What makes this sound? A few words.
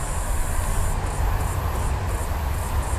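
insect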